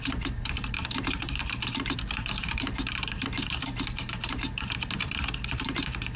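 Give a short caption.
Fast touch typing on a Cooler Master Storm QuickFire Rapid mechanical keyboard with linear Cherry MX Black switches and Vortex PBT doubleshot keycaps, its case cover removed.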